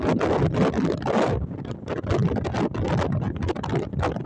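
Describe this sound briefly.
Passenger train running, heard through an open carriage window: a loud, steady rumble with wind buffeting the microphone and frequent sharp knocks of track clatter.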